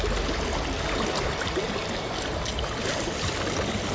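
Fast, high river water rushing steadily, a continuous even noise with a few faint ticks in it.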